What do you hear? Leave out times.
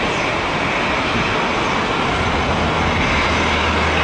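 Airbus A320 airliner's jet engines at go-around thrust as it aborts its landing, passing low overhead and climbing away. The sound swells as it passes.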